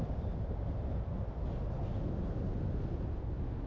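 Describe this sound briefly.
Steady low rumble of wind and road noise from a car driving slowly along a city street.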